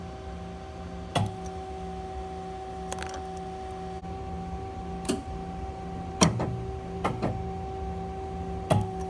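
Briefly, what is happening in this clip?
Band saw running steadily as its blade cuts through a golf ball held in the vise jaws.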